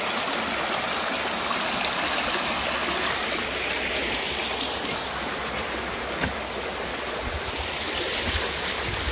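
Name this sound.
creek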